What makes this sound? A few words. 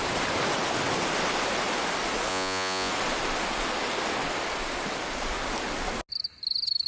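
ocean waves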